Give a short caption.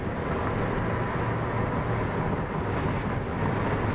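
Steady road noise of a car driving at highway speed, heard from inside the cabin: tyres on asphalt and the engine's low hum.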